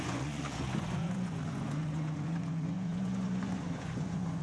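Vintage open racing sports car's engine running at low revs as it drives slowly past and pulls away. The engine note dips, rises a little and then holds steady.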